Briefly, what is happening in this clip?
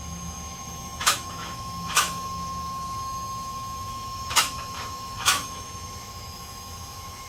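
Four-post car lift raising a car: its motor runs with a steady hum.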